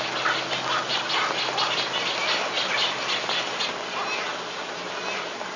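Small forest waterfall splashing steadily onto rocks. Over it, an animal gives a rapid, evenly repeated call several times a second, which fades out about three and a half seconds in.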